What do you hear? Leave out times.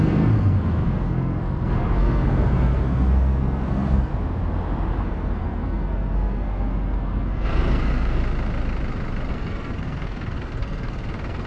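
City street traffic noise.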